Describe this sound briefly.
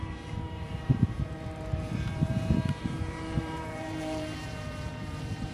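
Homemade RC F-22 Raptor model plane flying overhead: its propeller motor gives a steady whine made of several pitched tones, which shift slightly in pitch a few times.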